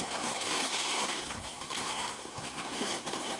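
A white metallic 260 latex modelling balloon rubbing against itself and the hands as it is twisted into pinch twists: a continuous rough rubbing with uneven swells.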